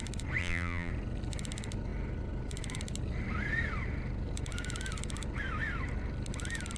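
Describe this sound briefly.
Birds calling: a string of short calls that rise and fall in pitch, over repeated spells of fast, even clicking.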